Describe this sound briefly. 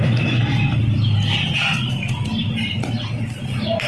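Metal spoon stirring a thick mayonnaise-and-cream mixture in a glass bowl, with a few light clinks of the spoon against the glass, over a low steady hum.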